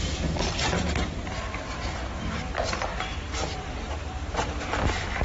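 Several faint clicks and taps of fingers handling a cardboard retail box as it is turned over in the hands, over a low steady room hum.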